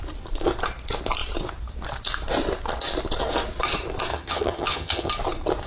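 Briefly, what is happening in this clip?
Close-miked sounds of a person eating: chewing and mouth noises.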